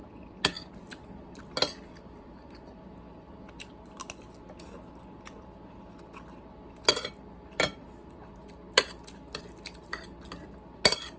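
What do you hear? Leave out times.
A metal fork clinking and scraping on a plate of ramen noodles in sharp, scattered taps, some in quick clusters, with chewing of noodles in between.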